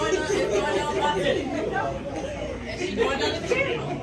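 Several people talking over one another in a large room: indistinct chatter with no clear words.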